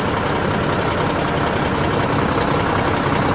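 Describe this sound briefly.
Semi truck's diesel engine running steadily close by.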